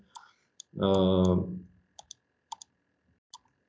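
A man's drawn-out "uh" hesitation about a second in, then a handful of short, sharp computer mouse clicks spread over the next two seconds as the map is moved.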